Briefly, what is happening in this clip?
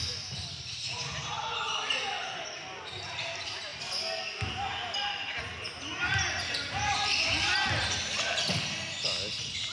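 Indoor basketball game: a ball bouncing on a hardwood gym floor amid players' and onlookers' voices, echoing in a large hall, with a few short high squeaks.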